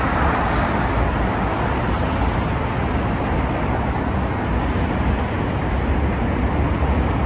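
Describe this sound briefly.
Road traffic noise: a steady rush of passing cars.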